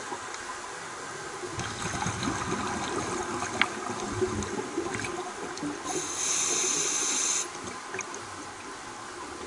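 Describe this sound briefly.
A scuba diver's regulator breathing, heard underwater.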